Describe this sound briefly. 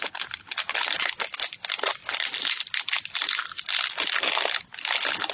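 Clear plastic wrapper crinkling and tearing as it is peeled off a cardboard box of matches.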